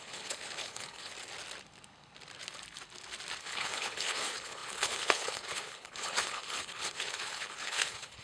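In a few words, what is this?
plastic bag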